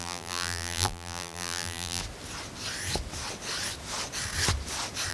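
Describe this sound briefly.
Knife blade shaving curls down a wooden stick, making a feather stick.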